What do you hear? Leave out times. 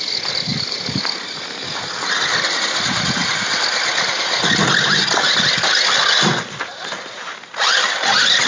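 Small electric RC toy car's motor and gears whining at high pitch, the whine rising and falling as the throttle is worked.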